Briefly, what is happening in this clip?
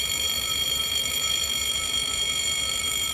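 Level crossing warning bells ringing steadily as the barriers lower to close the crossing, stopping abruptly just as the barriers come fully down.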